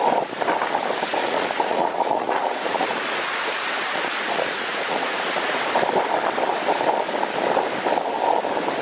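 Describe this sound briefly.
Ocean surf breaking on a beach, with wind buffeting the microphone: a steady rushing noise.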